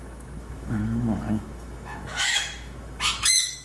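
A parrot gives two short, harsh squawks, the first about two seconds in and the second, louder and brighter, near the end.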